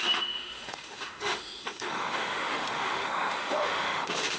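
Handheld gas torch lighter: a few clicks as it is worked, then a steady hissing flame from about two seconds in that cuts off just before the end, as it is used to light a camping stove.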